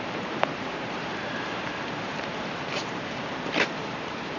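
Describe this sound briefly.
Steady hiss of rain and traffic on wet city streets.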